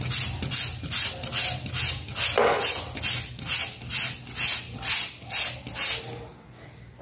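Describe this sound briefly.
A peeled raw potato being shredded on a handheld julienne grater.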